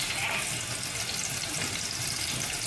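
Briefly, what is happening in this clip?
Oil sizzling and crackling steadily in a small nonstick saucepan on a gas burner, with a few chopped white pieces frying in it.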